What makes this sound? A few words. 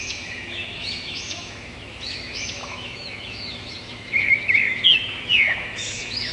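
bird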